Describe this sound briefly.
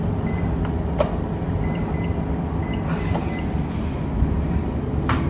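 Schindler elevator car travelling downward: a steady low rumble and hum of the ride heard from inside the car, with occasional light clicks and knocks.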